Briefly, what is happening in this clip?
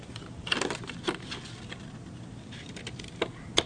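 Handling sounds of craft materials on a wooden tabletop: cardstock, a brass paper fastener and an AA battery being fitted together, giving a scattering of small clicks and taps.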